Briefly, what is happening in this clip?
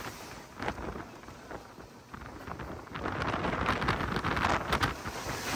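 Wind rushing over the phone's microphone on a moving roller coaster, with the train rumbling and rattling along the track.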